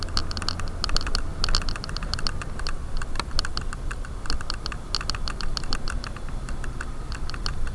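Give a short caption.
Scooter ridden along a road, heard from the handlebars: a fast, irregular clicking rattle over a low rumble of wind and road.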